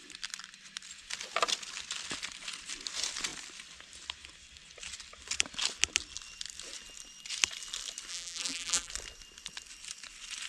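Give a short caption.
Dry leaf litter crackling and rustling in irregular bursts as gloved hands dig through it and pull a mushroom from the forest floor.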